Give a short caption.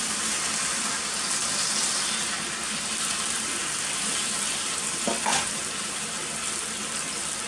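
Sukiyaki sizzling in a cast iron pot as warishita made from homemade mentsuyu is poured in over the beef and vegetables.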